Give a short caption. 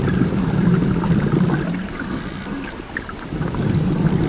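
A scuba diver's breathing through a vintage double-hose regulator underwater.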